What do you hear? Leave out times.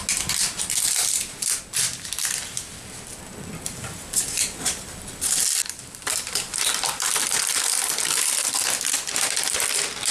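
Parchment baking paper crinkling and rustling in irregular bursts as it is peeled off a baked sponge cake.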